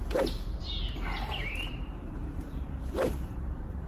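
Golf club swishing through the air on two practice swings, about three seconds apart: two short, sharp whooshes.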